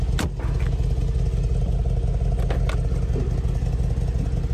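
Steady low engine rumble, with a sharp click about half a second in and two more close together near the middle.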